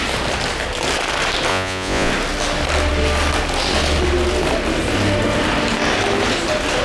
Rijeka, Croatia, Night Of Museums - The Museum Night 2017 - Rijeka - Pomorski i povijesni muzej Hrv. prim.
Night Of Museums 2017